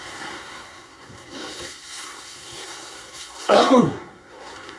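One loud, short cough about three and a half seconds in. Before it, soft rustling of loose pine shavings being handled and spread.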